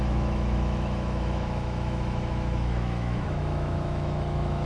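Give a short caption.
High-pressure fluid pump running steadily under load, its hum shifting pitch a few times, as it drives fluid into a legacy coax cable to push the cable's core out.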